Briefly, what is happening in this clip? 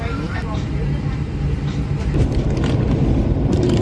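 Jet airliner cabin noise.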